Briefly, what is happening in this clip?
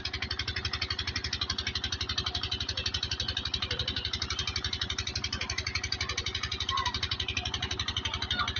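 Irrigation water pump's engine running at a steady, fast, even chug, with water gushing from the pump's outlet pipe into a concrete basin.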